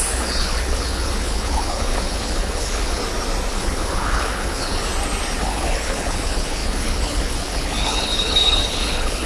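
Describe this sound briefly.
Rainforest ambience: a steady high insect drone.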